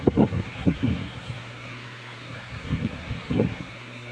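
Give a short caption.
1960s GE oscillating desk fan running.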